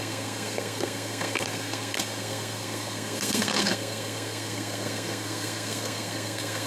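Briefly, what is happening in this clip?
Scattered clicks and knocks from clear plastic storage tubs used as tarantula enclosures being handled.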